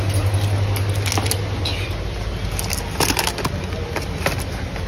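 Light clicks and rattles of a hand-held car keyring and of stock-cube boxes being handled, mostly about three seconds in, with one more click a little later, over a steady low hum in the shop.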